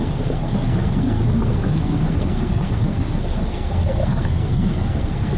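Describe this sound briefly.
Flowing river water heard from underwater: a steady low rumbling churn with soft gurgles.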